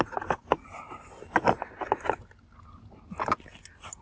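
Plastic interior trim panel of a car being handled and worked loose from its clips: a few scattered light clicks and crackles of plastic.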